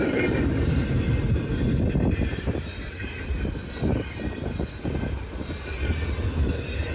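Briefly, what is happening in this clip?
Double-stack intermodal container well cars rolling past, a steady rumble and clatter of steel wheels on rail that swells and eases as the cars go by, with a faint high wheel squeal over it.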